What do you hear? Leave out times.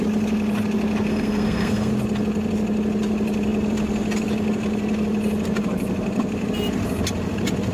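Steady drone of a tyre-shop machine's electric motor.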